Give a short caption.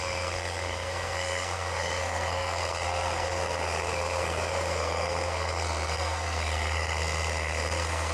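New Holland T7060 tractor's six-cylinder diesel engine running steadily under load while pulling a reversible plough.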